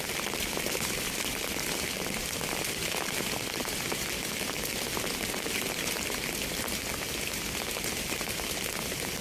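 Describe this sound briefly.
Steady rain: an even hiss with many separate drops ticking through it.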